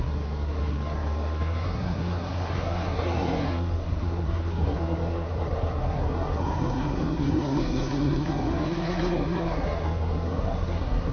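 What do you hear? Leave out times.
Race car engine running hard at racing speed, heard from inside the car as a loud, steady drone.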